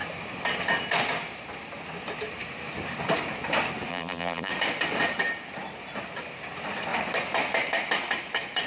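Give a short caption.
Hydraulic crawler excavators working in a stone quarry.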